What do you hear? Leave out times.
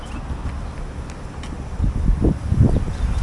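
Footsteps walking on grass.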